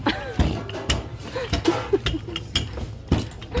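Wooden rolling pin clicking and knocking against a stainless steel worktop in quick, irregular strokes as dumpling wrappers are rolled out by hand. Voices murmur in the background.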